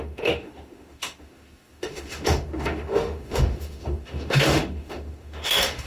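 Sheet-metal top cover of a 1U rack server being unlatched, slid back and lifted off: a couple of sharp clicks, then metal sliding and scraping, with the longest scrape about four seconds in and a sharp clack a second later.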